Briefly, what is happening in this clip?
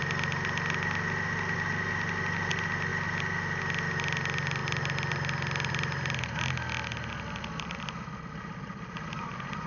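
Vehicle engine running on the move, with a steady high whine above the engine note.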